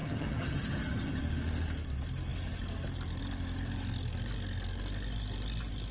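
An off-road 4x4's engine running steadily with a deep, low drone.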